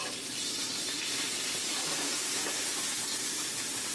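Chicken breast frying in oil in a stainless steel skillet, a steady sizzle, with a light click just after the start.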